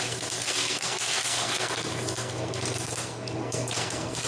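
Thin plastic protective sleeve crinkling and crackling as it is pulled off a new MacBook Air, a dense run of rustling crackles that eases briefly near the end.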